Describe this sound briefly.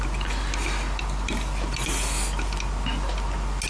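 Scattered light clicks and taps of fingers handling a small circuit board in a metal spring-loaded PCB holder.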